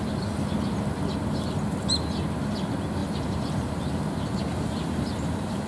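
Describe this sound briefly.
Steady low outdoor rumble.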